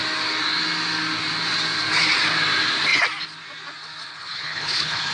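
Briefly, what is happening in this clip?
Handheld leaf blower running steadily with a high fan whine.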